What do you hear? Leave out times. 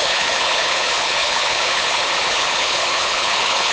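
Router spindle on a CNC lathe running steadily at high speed, its bit cutting into a wooden turning blank: a loud, even motor noise with a steady high whine.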